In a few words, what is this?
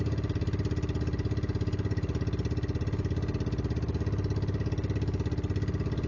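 boat engine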